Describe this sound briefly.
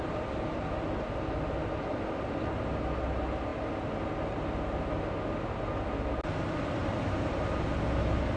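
Engines of rigid inflatable patrol boats running at speed on the water, a steady engine tone with water and wind noise.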